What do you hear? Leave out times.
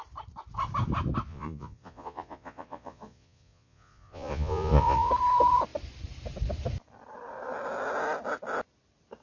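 Domestic roosters and hens calling.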